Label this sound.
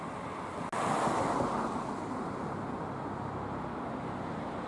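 truck traffic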